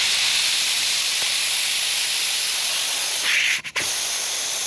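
Air hissing steadily out of a tire's valve stem with the valve core removed, the tire deflating. The hiss slowly tapers, flares briefly just before four seconds in, then breaks off for a moment.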